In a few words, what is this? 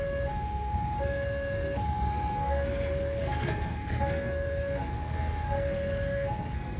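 level crossing alarm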